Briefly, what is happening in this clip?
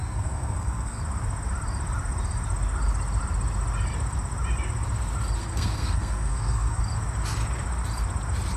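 Insects chirping in the grass.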